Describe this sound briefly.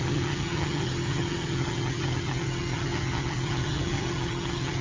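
ATV engine running at a steady speed, its pitch holding even throughout.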